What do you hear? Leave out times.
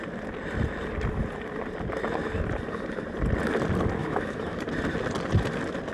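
Mountain bike ridden along a dirt singletrack trail: steady wind rush on the camera microphone over tyre noise, with frequent low thumps from bumps in the trail.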